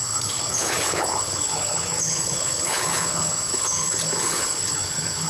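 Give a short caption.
Steady high-pitched shrill of an insect chorus.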